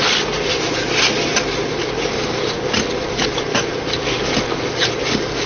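Paper tissue rubbed and scrubbed over a small circuit board to wipe off solder flux: a run of short, uneven scratchy rustles, the biggest one near the start, over a steady low hum.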